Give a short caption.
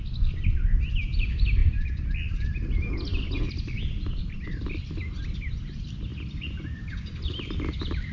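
Small birds chirping and singing in many short calls over a steady low rumble.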